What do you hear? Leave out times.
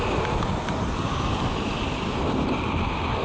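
Wind rushing over the microphone and road rumble while riding a Dualtron electric scooter at speed, a steady rush throughout.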